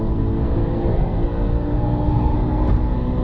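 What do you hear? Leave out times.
Audi RS5's 4.2-litre V8 heard from inside the cabin at full-throttle acceleration.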